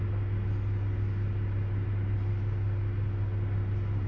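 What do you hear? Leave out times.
A steady low hum fills the background, with a few faint soft scrapes from a bread lame cutting slashes into the top of the proofed dough.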